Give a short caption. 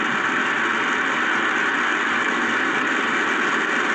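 Heavy wind and rain as recorded by a security camera's microphone.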